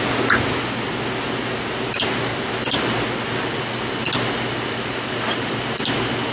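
About six single computer mouse clicks, a second or two apart, over near silence, as buttons in a software installer are clicked through.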